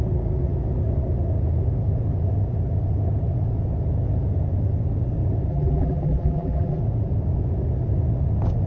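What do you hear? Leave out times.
Concrete mixer truck's diesel engine running steadily: a loud, even, deep rumble with a faint droning tone over it.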